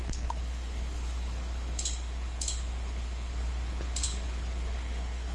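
A few computer mouse clicks, four in all, spread over several seconds, over a steady low hum.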